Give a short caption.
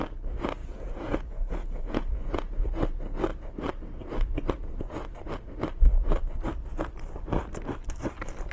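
Close-miked crunching and chewing of soft powdery ice coated in matcha powder: a dense, continuous run of crisp bites and chews.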